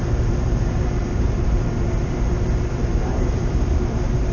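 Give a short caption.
Steady drone of a large motor car ferry's engines and machinery, heard on deck: a constant low hum with a fainter higher tone over a rumbling hiss.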